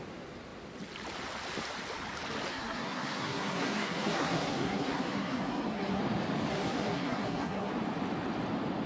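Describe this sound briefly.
Surf washing ashore: a steady rushing wash of waves that builds, holds and eases off.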